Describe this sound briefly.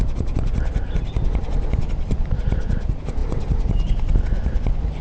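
Convex-grind bushcraft knife shaving a stick of hard seasoned wood into a feather stick: a quick run of short scraping strokes, one after another. Each push bites deep into the wood.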